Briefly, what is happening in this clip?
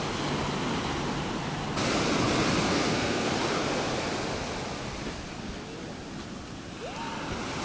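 Sea waves breaking on a sandy beach and washing up the shore.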